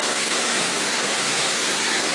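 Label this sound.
waterfall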